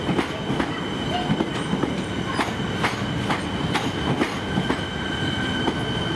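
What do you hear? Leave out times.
Siemens electric suburban train rolling into a platform, its wheels clicking over rail joints, louder as it draws near.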